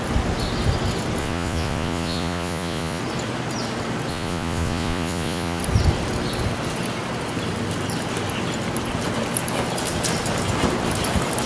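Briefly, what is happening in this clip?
Hoofbeats of an American Quarter Horse gelding loping on soft arena dirt: dull thuds and scattered clicks over a steady hiss.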